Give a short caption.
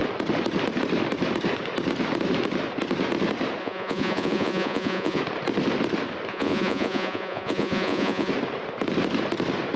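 A Spirit of 76 25-shot hammer cake firing.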